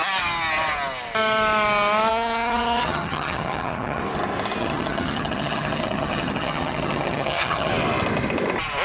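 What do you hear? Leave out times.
Taylor 46GT 46cc two-stroke engine in a fifth-scale gas RC truck, revving up and down over and over as the truck is driven hard, with short drops where the throttle is let off.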